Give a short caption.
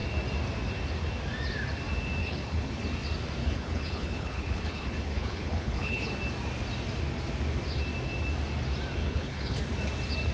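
Steady open-air plaza ambience: a constant low rumble with background voices of people walking about, a faint high tone that comes and goes, and occasional short clicks or chirps.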